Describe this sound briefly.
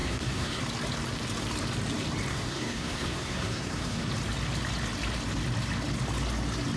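Steady trickle of running water, with a few faint clicks from tape and small plastic boxes being handled.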